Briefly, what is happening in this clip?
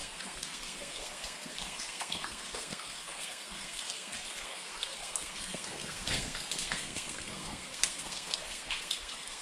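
Steady rain: an even hiss with many scattered, irregular drop ticks.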